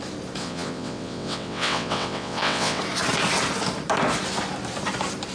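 Pages of a picture book being turned by hand: a few soft paper rustles and brief handling clicks in the middle of the stretch.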